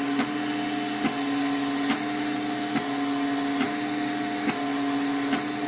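MakerBot Replicator 3D printer running a print: its stepper motors whine steadily while the extruder head traces the layer, with the cooling fan running. The tone breaks with a short tick a little more than once a second, as the head reverses at the end of each line.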